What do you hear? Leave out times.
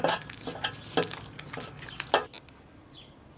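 Knives scraping scales off whole fish: quick rasping strokes in bursts, with sharp knocks and clinks of the blade on a wooden chopping block and a metal tray.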